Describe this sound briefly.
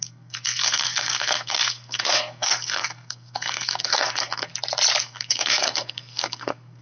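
Foil hockey-card pack wrappers crinkling and tearing in several bursts of rustling, with short clicks of cards being handled between them.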